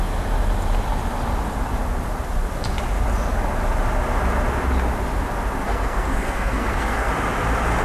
Celetna, Prague - From my hotel room window, Celetna, Prague
9am, street sounds recorded from my 1st floor hotel room window. Just as it started to lightly snow.